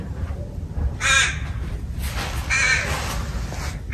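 A crow cawing twice, about a second and a half apart.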